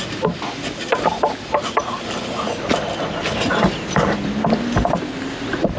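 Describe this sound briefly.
A run of sharp, irregular clicks and knocks.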